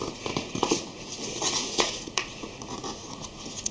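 Thin card being folded and creased by hand: scattered rustles and light taps over a steady background hiss.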